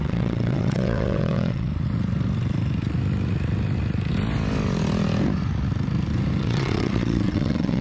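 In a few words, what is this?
dirt bike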